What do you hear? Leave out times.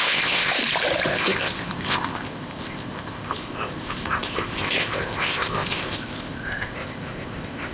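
A dog moving about in water, with irregular splashing and sloshing.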